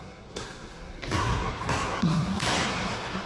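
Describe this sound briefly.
Badminton rally: sharp racket hits on a shuttlecock and thuds of feet on the court.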